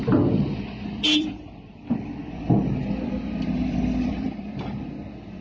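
Excavator's diesel engine running steadily at work, with a short burst of hiss about a second in and a couple of knocks a little after two seconds.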